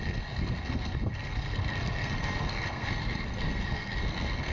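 Steady wind rumble on the microphone of a camera mounted on a track bicycle riding at about 27 mph, mixed with tyre and drivetrain noise on the velodrome's wooden boards and a steady high whine.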